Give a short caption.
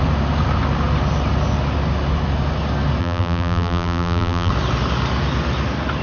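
JCB backhoe loader's diesel engine running steadily as the machine moves, a low engine hum.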